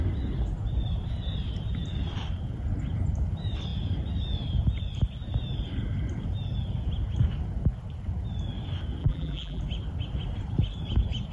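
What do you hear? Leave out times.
Birds calling.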